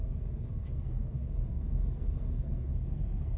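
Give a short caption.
Car driving along a street, heard from inside the cabin: a steady low rumble of engine and road.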